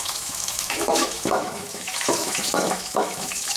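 Cashews and raisins frying in ghee: a steady sizzle, with a perforated steel spatula stirring and clinking against the metal pan about six times.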